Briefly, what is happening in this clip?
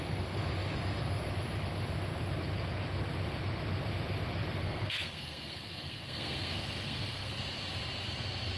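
GEA-class GE diesel-electric locomotive standing with its engine running, a steady low rumble.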